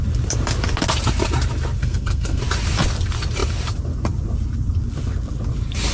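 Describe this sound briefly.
A steady low hum runs throughout, with scattered sharp clicks and knocks of gear being handled on the ice inside a fishing shelter.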